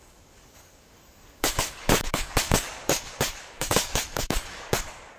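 A belt of small linked firecrackers going off: after a short quiet, a rapid, uneven run of sharp bangs, about five a second, lasting about three and a half seconds, then stopping.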